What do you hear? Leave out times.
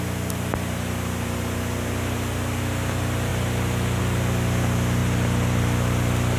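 Steady hiss and low electrical hum of an old film soundtrack with no dialogue.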